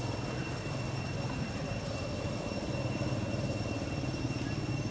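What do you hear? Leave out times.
A steady low rumble, with a thin high whine held throughout.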